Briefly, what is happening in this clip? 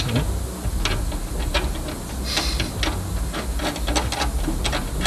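Irregular metallic clicks and clinks as a suspension bolt, washers and nut are fitted by hand through a lower control arm mount.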